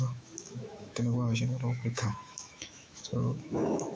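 A man speaking softly in two short stretches, with a few faint clicks in the pauses.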